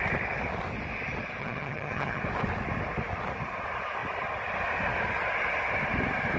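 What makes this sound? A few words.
jet engine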